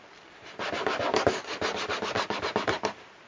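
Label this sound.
spray can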